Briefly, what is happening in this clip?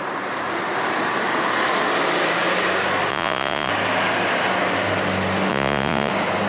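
City transit bus pulling away from a stop.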